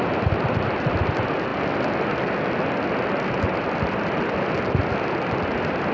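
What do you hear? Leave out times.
Floodwater rushing across a street: a steady, dense sound of turbulent water, with irregular low thumps of wind buffeting the microphone.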